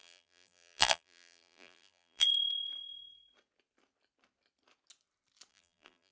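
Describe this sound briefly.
Sparse, soft chewing and mouth sounds of eating rice and curry by hand.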